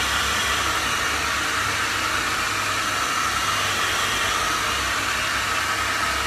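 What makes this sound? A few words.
hair dryer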